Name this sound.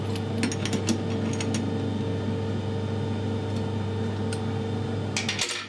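metal lathe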